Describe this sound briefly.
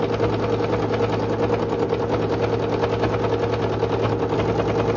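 Domestic sewing machine running steadily, free-motion stitching through quilt layers.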